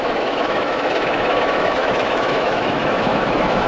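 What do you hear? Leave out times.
Diesel locomotive moving slowly toward the listener, its engine noise steady and growing gradually louder as it approaches.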